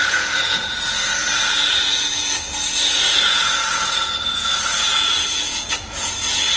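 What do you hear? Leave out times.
A hand-held turning tool cutting a spinning wooden blank on a wood lathe: a continuous cutting sound with steady high ringing tones.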